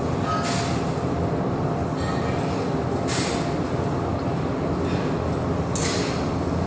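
Hot oil sizzling in an iron kadai as veg Manchurian balls deep-fry, over a steady low rumble. About every two and a half seconds the sizzle surges briefly, four times, as fresh balls go into the oil.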